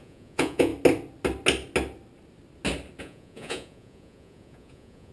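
Hammer taps driving a pulley along the crankshaft of a Tecumseh HSK70 small engine: about a dozen sharp metallic knocks with a short ring, in quick groups of three or four. The last few are softer, and the tapping stops about four seconds in.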